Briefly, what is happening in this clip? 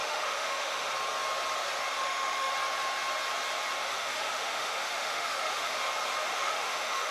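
Handheld Vidal Sassoon hair dryer blowing on a wet Pomeranian's coat.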